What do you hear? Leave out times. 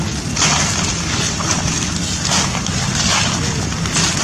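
Dry fallen leaves crunching and rustling underfoot in a run of irregular bursts.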